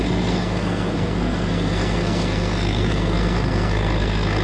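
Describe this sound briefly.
IMT 577 DV tractor's diesel engine running steadily under load, pulling and driving a SIP Tornado 80 trailed corn picker through standing corn, with the picker's machinery running alongside.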